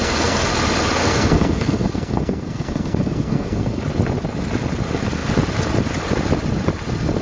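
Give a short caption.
Motorcycle engine running at low speed on a rough dirt track, with frequent irregular knocks and rattles from the bumps.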